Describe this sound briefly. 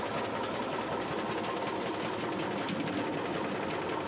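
Maggot shaker machine running: a steady, fast mechanical rattle of the vibrating sieve tray as maggots and sawdust pour through it, shaking the sawdust out of the bait.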